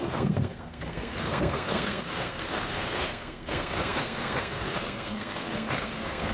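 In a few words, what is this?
plastic bag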